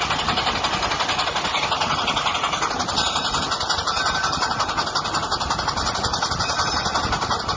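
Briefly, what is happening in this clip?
Narrow-gauge steam locomotive No. 9 moving slowly with steam hissing.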